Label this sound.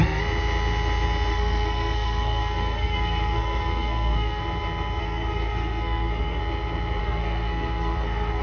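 linear actuator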